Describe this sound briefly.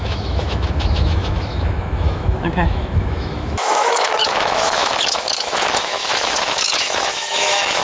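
Wind buffeting the microphone as a low rumble, with scattered rustles and small clicks from handling.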